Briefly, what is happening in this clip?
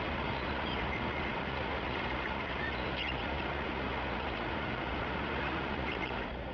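Steady hiss of a trail camera's microphone.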